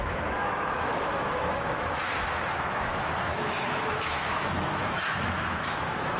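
Ice hockey rink in play: a steady wash of arena crowd and rink noise broken by several sharp cracks and thuds.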